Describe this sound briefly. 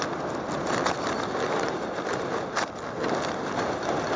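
Game noise: a steady hubbub from a crowd, with scattered sharp knocks and a couple of brief high squeaks.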